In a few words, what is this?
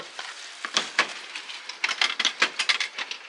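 vending machine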